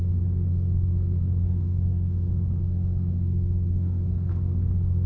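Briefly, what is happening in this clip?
A steady low droning hum that does not change, with faint scattered small clicks over it.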